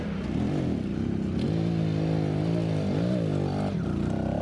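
Kawasaki KLX110 pit bike's small four-stroke single-cylinder engine under load on a steep dirt hill climb, its note sagging and picking back up as it pulls. It is lugging in third gear, too high for the climb, and bogging.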